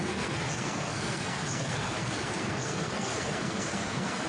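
Outdoor forest ambience: a steady background hiss with faint rustling and short high chirps about once a second. A single sharp click comes right at the start.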